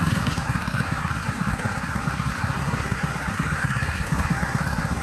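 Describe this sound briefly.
Lifan 6.5 hp single-cylinder four-stroke petrol engine with a slow-speed reduction shaft, running steadily on the bench.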